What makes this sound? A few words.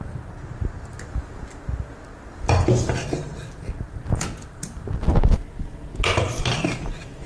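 ladle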